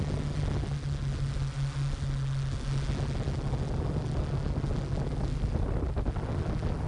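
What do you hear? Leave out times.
Yuneec Q500 quadcopter's propellers and motors humming steadily, heard from the camera on the drone itself, over a rush of wind noise.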